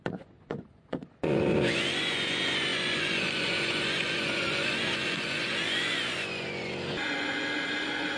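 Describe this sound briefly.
A sledgehammer knocking a timber beam into its lap joint, about eight sharp blows.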